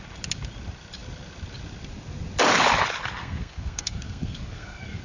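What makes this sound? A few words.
revolver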